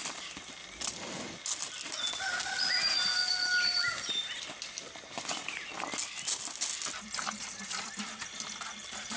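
A rooster crowing once, one long held call from about two seconds in until about four seconds in, among scattered short clicks.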